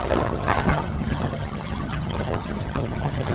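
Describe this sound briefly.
Wind gusting on the microphone over the wash of sea water, rising and falling unevenly.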